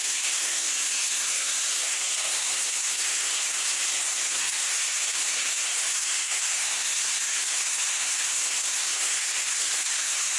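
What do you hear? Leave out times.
Model trains running on model track: the steady rolling and rattling of small metal wheels over rail joints with a high hiss of motor and mechanism, from an EH200 electric locomotive model hauling Taki 1000 tank wagons and a 115 series electric train model.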